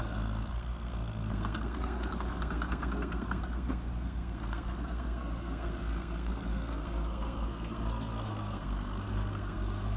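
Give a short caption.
Small crawler bulldozer's diesel engine running steadily under load while it pushes soil.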